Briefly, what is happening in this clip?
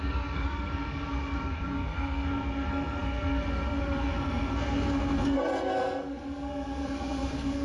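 Railroad grade-crossing bells ringing steadily while a Union Pacific freight train approaches.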